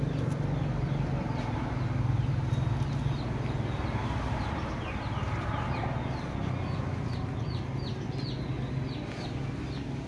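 Young chicken peeping: a run of short, high, falling peeps, a few a second, from about three and a half seconds in until near the end, over a steady low hum.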